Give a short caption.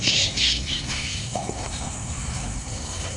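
Rural outdoor ambience.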